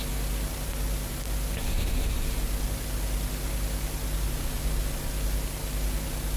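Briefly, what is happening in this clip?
Steady background noise of the recording: a low electrical hum with a few steady low tones under an even hiss, with no distinct events.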